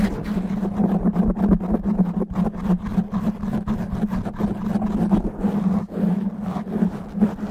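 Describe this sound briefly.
Natural fingernails scratching fast and rough over a foam microphone windscreen.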